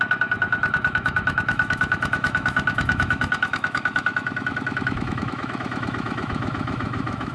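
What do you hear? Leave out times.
Single-cylinder diesel engine of a two-wheel walking tractor chugging under load as it pulls a trailer heavy with rice sacks.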